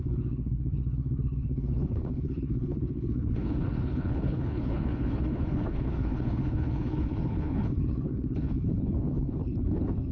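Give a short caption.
Quad (ATV) engine idling steadily.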